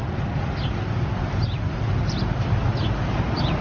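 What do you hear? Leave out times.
Steady road traffic: vehicle engines and tyres making a continuous low rumble.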